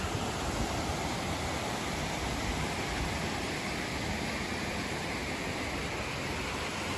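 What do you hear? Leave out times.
Steady rush of a mountain creek pouring over a small rocky cascade.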